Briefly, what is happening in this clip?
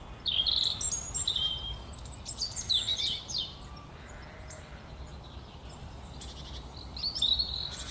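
Birds chirping and singing in short, high-pitched phrases scattered throughout, over a low steady rumble.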